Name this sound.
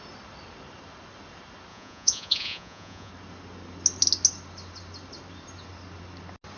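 robin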